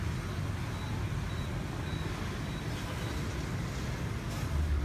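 Scooter and motorbike traffic passing on a wet city street: a steady engine rumble with tyre hiss, growing louder near the end.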